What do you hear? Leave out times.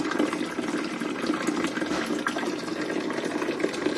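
Water running from a wall tap into a plastic bucket, a steady splashing fill.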